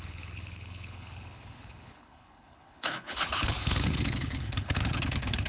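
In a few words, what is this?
motorcycle engine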